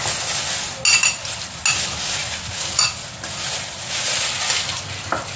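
Mashed banana scraped by a plastic-gloved hand out of a china bowl into a stainless steel mixing bowl of grated taro: soft scraping and rustling, with a few sharp clinks of the bowls knocking together.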